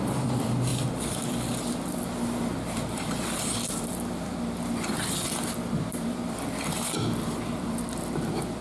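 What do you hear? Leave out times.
Kitchen knife filleting a black sea bream along its backbone on a cutting board: scattered sharp clicks and scrapes as the blade works through the fish, over a faint steady hum.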